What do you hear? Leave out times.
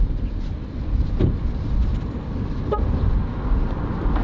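A car passing on a nearby road.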